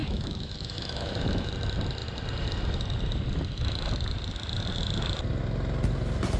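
Small motor vehicle engines running on the move, mixed with wind rushing over the microphone as a steady low rumble; the sound changes character about five seconds in.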